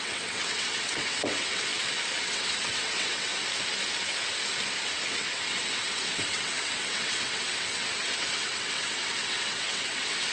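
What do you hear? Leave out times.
Steady hiss.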